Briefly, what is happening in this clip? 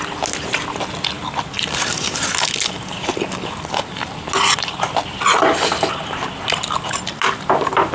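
A person eating crunchy food close to the microphone: irregular sharp crunches of bites and chewing of pounded santol salad and raw leafy greens.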